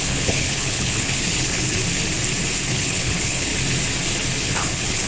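Cauliflower and potato pieces frying in mustard oil in a kadai, a steady sizzle, over a low steady hum.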